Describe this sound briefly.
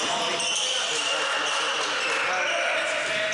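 A basketball bouncing repeatedly on a hardwood court during live play, with voices throughout, in a large echoing sports hall.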